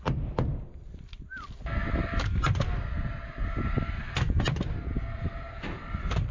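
Paslode cordless framing nailer firing ring-shank nails into a wooden ledger board: sharp shots, mostly in quick pairs about every two seconds, with a steady whir underneath from about two seconds in. Two sharp knocks come in the first second.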